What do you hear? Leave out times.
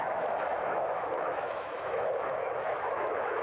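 Loud jet noise from an F/A-18F Super Hornet's twin turbofan engines as it passes.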